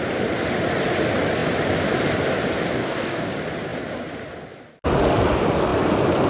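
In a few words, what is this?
river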